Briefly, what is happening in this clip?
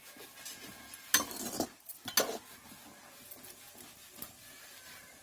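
Long flat metal spatula stirring and scraping in a metal cooking pot, striking it with a few separate sharp clinks and knocks.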